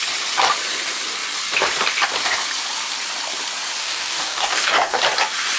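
Lukewarm tap water running into a sink over the plastic cyclone and filter parts of a Dyson V6 vacuum, a steady splashing hiss, with the parts knocking against each other as hands move them, most busily about four and a half seconds in.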